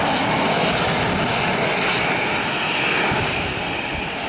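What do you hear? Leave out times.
Boeing 737-800 BBJ's CFM56-7B turbofan engines running at approach power as the jet flies in to land, a steady jet rumble with a faint high whine.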